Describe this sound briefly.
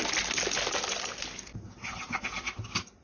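Plastic spoon stirring a thick white glue-and-toothpaste mixture in a glass bowl: fast, continuous scraping strokes against the glass.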